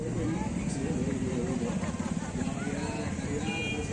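A vehicle engine running steadily under several people talking in the street. There is a brief high beep near the end.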